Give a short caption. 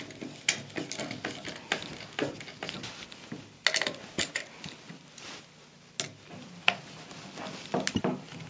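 Small metal hardware clicking and clinking as a steel mounting plate is handled and #10 bolts with nylon nuts are fastened with a screwdriver and wrench, with scattered sharper knocks.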